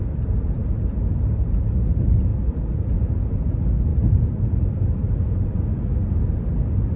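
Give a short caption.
Steady road and engine noise of a car cruising at highway speed, heard from inside the cabin.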